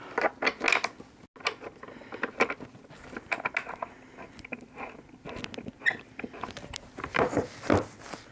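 Scattered small clicks, taps and rustles of an office chair armrest being handled against the padded seat and its bolt turned with an Allen key. The sharpest knocks come about half a second in and again near the end.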